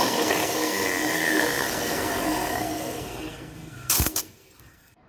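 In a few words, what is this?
tractor engine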